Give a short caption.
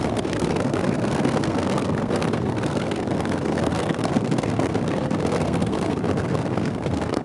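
Steady road and wind noise of a car driving at highway speed, heard from inside the cabin.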